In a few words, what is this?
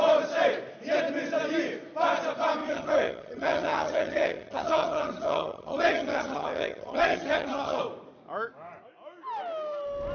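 group chant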